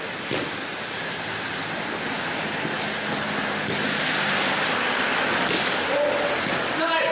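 A futsal ball kicked three times, sharp knocks about half a second, four and nearly six seconds in, over a steady hiss, with players shouting from about six seconds on.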